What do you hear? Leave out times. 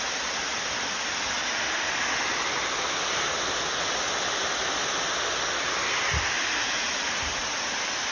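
Steady rushing hiss of Zengoro Falls, a waterfall heard from far off across a wooded gorge.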